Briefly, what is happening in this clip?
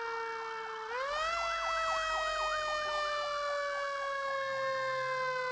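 Fire truck siren wailing.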